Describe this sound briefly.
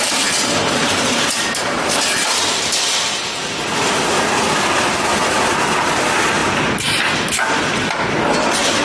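Automatic wire mesh panel welding machine running: its row of resistance welding heads crackling and clanking as they weld cross wires onto line wires, with scattered sharp metallic clacks over a steady dense machine noise.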